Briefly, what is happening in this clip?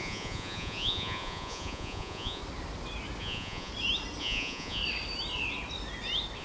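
A chorus of many songbirds singing at once: quick, overlapping chirps and short whistles over a faint background hiss.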